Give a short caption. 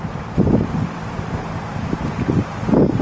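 Horse cantering on grass.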